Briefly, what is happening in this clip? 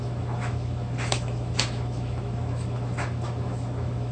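A steady low hum.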